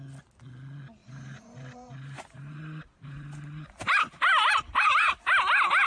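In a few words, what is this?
dog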